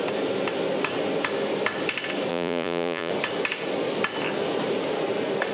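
Blacksmith's hand hammer striking red-hot iron held in tongs on an anvil, a steady rhythm of about two to three blows a second, over a steady rushing background noise.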